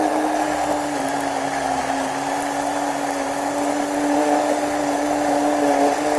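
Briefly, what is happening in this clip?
Hand-held immersion blender running steadily at one speed in a plastic jug, grinding prawn shells in water to draw out a seafood stock.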